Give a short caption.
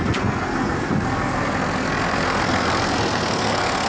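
Case 930 tractor's 6.6-litre six-cylinder diesel engine idling steadily, heard close up.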